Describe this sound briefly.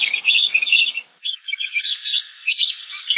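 Lesser whistling ducks calling: rapid, overlapping high whistled chirps from several birds in quick succession.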